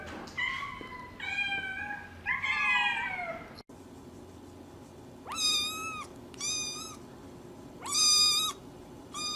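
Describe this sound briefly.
Cats meowing over and over.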